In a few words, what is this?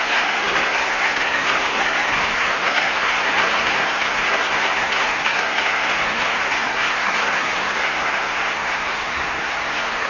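applause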